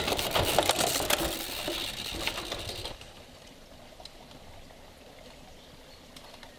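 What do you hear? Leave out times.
Mountain bike rolling over a dirt forest trail.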